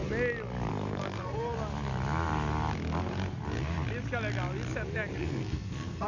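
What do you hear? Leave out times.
Several motocross bikes racing through a rutted dirt corner, their engines revving up and down again and again, with a steady low rumble of more bikes on the track. Voices are heard over the engines.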